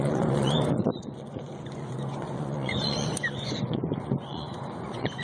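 Prairie dogs squabbling over peanuts on gravel, with short high squeaks and small clicks. A steady low hum underneath stops abruptly with a knock about a second in.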